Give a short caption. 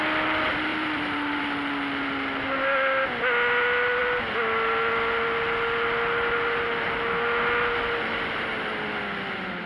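Motorcycle engine accelerating hard at high speed.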